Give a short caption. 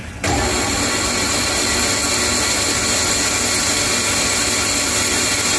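Centre lathe cutting a high-tensile steel piston blank.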